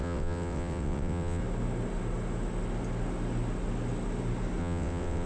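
Steady low drone of shipboard machinery, with an even hiss over it and no change in pitch or level.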